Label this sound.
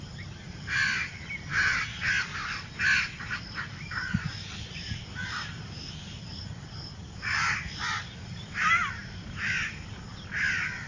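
crow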